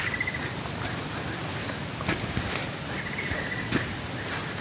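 Steady high-pitched insect drone, with a few faint clicks and short faint chirps over it.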